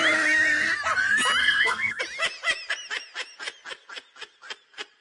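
High-pitched laughter: a warbling laugh at first, then a run of short ha-ha bursts at about four a second, dying away toward the end.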